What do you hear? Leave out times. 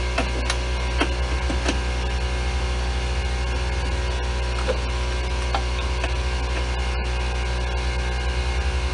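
Pneumatic impact wrench rattling: two short bursts.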